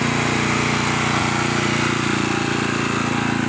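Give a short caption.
Scag 36-inch walk-behind mower's engine running steadily as the machine is driven around.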